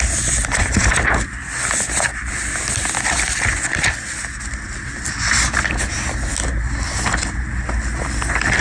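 Soft rustling with scattered sharp clicks and taps, the sharpest about four seconds in, over a low hiss.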